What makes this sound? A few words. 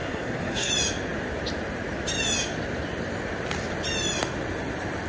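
bird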